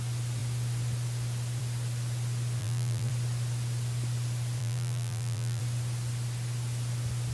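Steady static hiss with a constant low hum underneath; no piano or violin is heard.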